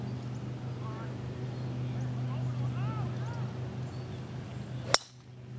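A golf driver striking a teed ball: one sharp crack about four and a half seconds in.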